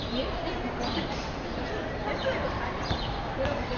Del Buen Pastor Plaza, Donostia, Gipuzkoa, Espagne - Break a Bottle
Break a Bottle, city noise
Captation : ZOOM H6
Gipuzkoa, Euskadi, España